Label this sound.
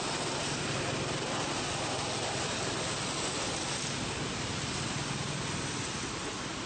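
ambient noise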